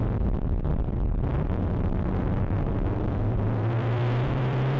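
Škoda Felicia rally car's 1.3-litre four-cylinder engine, loud from inside the cabin, pulling hard: the note dips right at the start, then climbs steadily through the revs over the last few seconds.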